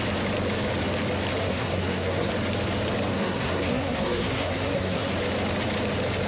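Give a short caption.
Farm machinery running steadily: a telehandler's diesel engine together with the spiral rollers of an apple grading and washing line as apples are fed through, a constant mechanical hum and rumble.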